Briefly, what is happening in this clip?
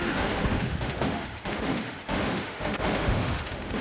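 Rapid, sustained gunfire.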